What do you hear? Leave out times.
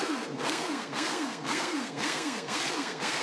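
Honda RC166 250 cc inline-six four-stroke racing engine running on the stand.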